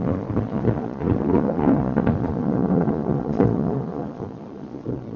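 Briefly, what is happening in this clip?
Rolling thunder over steady rain.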